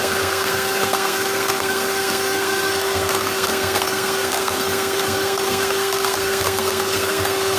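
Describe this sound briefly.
Electric hand mixer running steadily, its twin beaters creaming butter and sugar in a stainless steel bowl.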